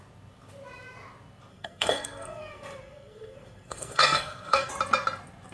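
Stainless steel bowl and steel knife clinking together: one sharp knock about one and a half seconds in, then a cluster of quick metallic clinks and knocks about three and a half to four and a half seconds in.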